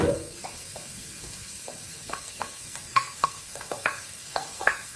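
Onions and carrots sizzling in olive oil in a frying pan as sliced mushrooms are tipped in from a glass bowl. The sizzle is a steady hiss, and from about halfway through a quick run of short clicks and knocks comes as the slices land and the bowl is worked over the pan.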